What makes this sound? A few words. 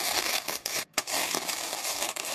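MIG welder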